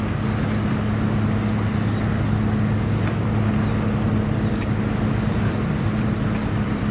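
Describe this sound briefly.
Osumi-class tank landing ship's diesel engines running underway: a steady, even low drone with a deep hum, heard across the water.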